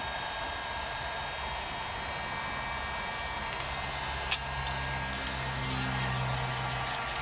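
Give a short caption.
A 1500-watt electric heat gun running steadily on high, its fan motor holding one constant tone over a blowing rush.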